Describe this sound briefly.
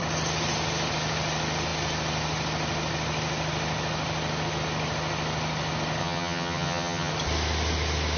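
Steady drone of running sawmill machinery.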